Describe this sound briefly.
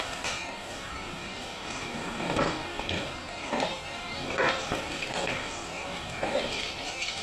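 Batata vadas deep-frying in hot oil in an iron kadhai: a steady sizzle, with irregular sharp clicks and knocks of a perforated steel slotted spoon against the pan as the vadas are turned.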